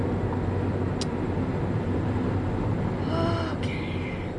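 Steady road and engine noise inside a moving car's cabin at highway speed. There is a brief pitched squeak-like sound about three and a half seconds in, and a faint click about a second in.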